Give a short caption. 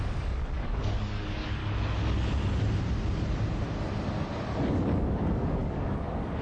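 Large airliner turbofan engine running in a fan-blade-off containment test: a loud, steady rushing noise with a deep rumble underneath.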